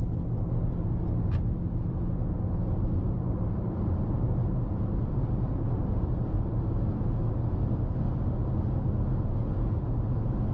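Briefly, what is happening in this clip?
Steady low rumble of road and tyre noise with engine hum inside a 2021 Toyota RAV4 XLE Premium's cabin, cruising at highway speed.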